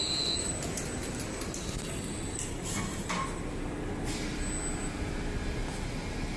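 Automatic laboratory dispensing machine running: its motor-driven gantry and dispensing head whir and slide, with a short high whine at the start, scattered clicks, and one sharp click about two seconds in.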